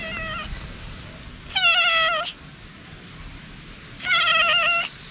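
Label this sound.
cat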